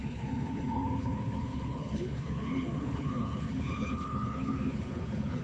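Trolleybus electric traction motor whining, the whine climbing slowly and steadily in pitch as the trolleybus accelerates, over a low rumble of the ride, heard from inside the cabin.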